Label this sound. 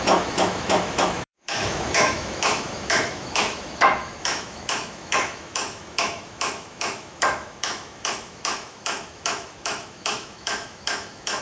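hammer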